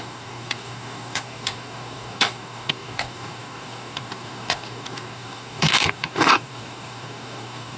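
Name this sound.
hobby knife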